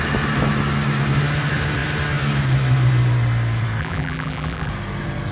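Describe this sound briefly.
Two-stroke snowmobile engine running under way at a steady pitch.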